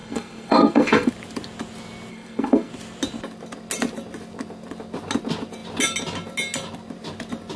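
Stainless steel mixing bowl knocking and clanking on the mat as a ball of bread dough is put into it and pressed down by hand: a series of irregular knocks with a short metallic ring, the loudest a little after half a second in.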